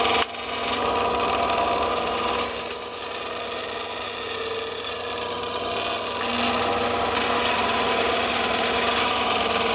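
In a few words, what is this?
bandsaw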